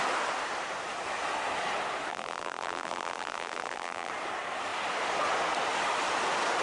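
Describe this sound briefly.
Small surf breaking and washing up a sandy beach at the water's edge.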